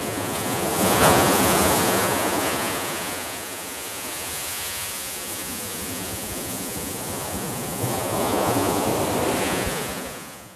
Felixstowe beach waves very close spray stereo
Field recording of waves breaking on Felixstowe Beach in Suffolk, England. Recorded using a stereo microphone and Zoom H4 recorder close to the water to try and capture the spray from the waves. Wind shield was used but a little bit of wind exists on the recording with a HPF used to minimise rumble.
Beach, England, Felixstowe, Field-Recording, nature, north-sea, Ocean, Sea, spray, Stereo, Suffolk, Summer, Water, Waves, wind